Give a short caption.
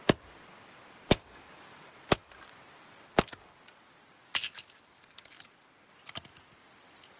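Hatchet chopping firewood, splitting a log.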